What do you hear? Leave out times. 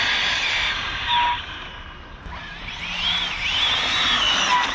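Arrma Felony 1/7-scale brushless electric RC car driving hard on asphalt: a high motor whine that rises and falls with the throttle, over tyre hiss and squeal.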